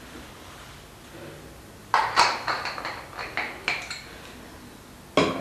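Plastic lotion bottle being handled: a quick run of clicks and rattles from its cap for about two seconds, then a single sharp knock as it is set down on the counter.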